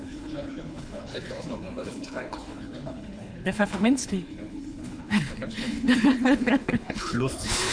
Konspiratives Frühstück 30 Oktober 2009
Vorbereitung der Feldforschung
Hamburg, Germany